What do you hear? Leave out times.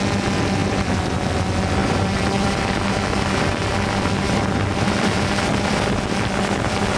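DJI Phantom 2 quadcopter's four brushless motors and propellers whining steadily in flight, picked up by the camera mounted on the drone, with wind buffeting the microphone.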